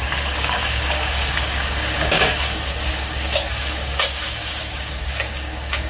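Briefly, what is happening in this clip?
Ground-pork meat miso sauce simmering and sizzling in a wok, with a few sharp clicks against the pan.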